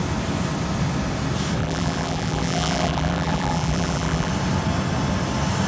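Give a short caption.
Vacuum tube lifter's vacuum pump running with a steady drone, with brief hisses of air now and then as the suction head grips and lets go of boxes.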